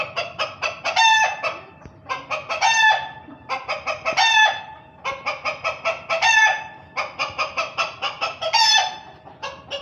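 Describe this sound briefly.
Hen cackling over and over.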